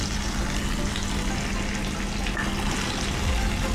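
Tofu pieces sizzling steadily in hot oil in a non-stick wok as they are laid in one by one, with a light tap just before two and a half seconds in.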